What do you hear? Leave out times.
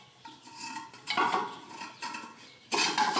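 Hollow clay bricks knocking and scraping against each other and against a homemade steel-rod brick tongs as it is clamped onto them and lifted. The clatter comes in irregular bursts.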